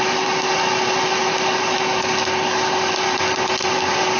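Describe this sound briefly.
West Bend Poppery hot-air popcorn popper's blower running steadily with a constant hum, while the coffee beans roasting in it crack with sharp, irregular pops, a sign that the roast has reached the crack stage.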